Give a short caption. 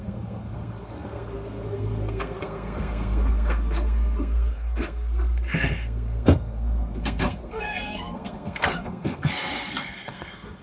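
Rubbing and knocking of a handheld phone's microphone against clothing as it is carried while walking, with a heavy low rumble in the first part.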